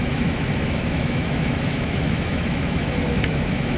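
Maple syrup at a hard rolling boil in a stainless steel pot over a gas burner, heard as a steady low rumbling noise, with a faint click near the end. The syrup is being boiled to its finishing point, which the maker believes it is already past (219 °F).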